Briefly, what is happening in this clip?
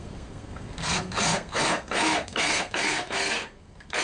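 Cordless drill run in short trigger bursts into a wooden board, its motor whine rising and falling with each squeeze.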